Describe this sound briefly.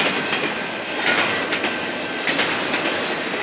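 Double-stack intermodal freight cars rolling past: a steady rumble of steel wheels on rail, broken by repeated sharp clacks as wheel sets pass over rail joints.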